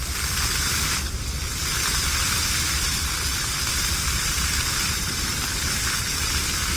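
Fountain jets spraying and falling water, a steady hiss of spray that dips briefly about one and a half seconds in and again near the end as the jets change.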